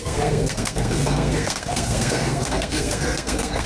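Cleaver chopping fish on a wooden log block: a run of sharp, irregular knocks, two or three a second.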